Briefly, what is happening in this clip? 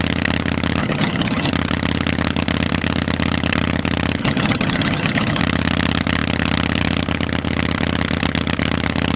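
Harley-Davidson Forty-Eight's 1200 cc V-twin running loud through Vance & Hines exhausts at a steady engine speed.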